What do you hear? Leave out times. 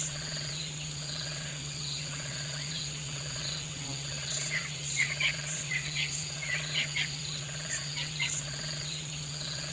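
Night-time nature ambience.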